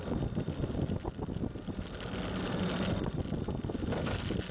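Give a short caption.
Eglide electric skateboard rolling over pavement, heard from a camera mounted on the deck: a steady rumble and clatter of the wheels on asphalt, with the electric motor's whine swelling and fading and some wind on the microphone.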